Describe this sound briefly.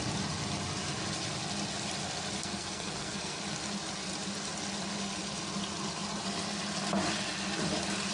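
Mutton karahi sizzling in a pan as it is stirred with a wooden spatula.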